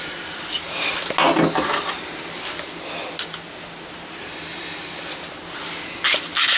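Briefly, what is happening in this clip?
Light metal clicks in a quick run, a single knock and a short burst of scraping as the metal parts of a Stanley No. 113 compass plane are handled.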